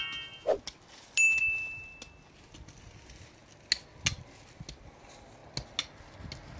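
A bright ding about a second in, holding one high tone for about a second, the tail of an intro chime effect. It is followed by scattered light knocks and clicks over a low background.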